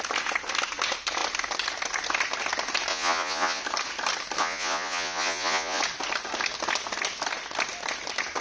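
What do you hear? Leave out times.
Group of people clapping their hands, many quick overlapping claps that keep going without a break.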